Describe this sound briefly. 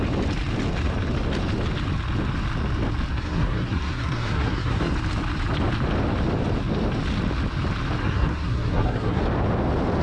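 Steady wind rush on the camera microphone and the rolling noise of a mountain bike riding a wet road.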